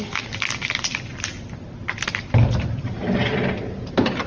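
Plastic drink bottles being handled and shifted, with many sharp clicks and crinkles, and one heavy thump about two and a half seconds in.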